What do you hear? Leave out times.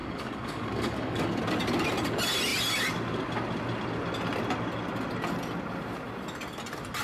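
British Rail Class 14 diesel-hydraulic shunter running under power as it approaches and passes hauling a coach.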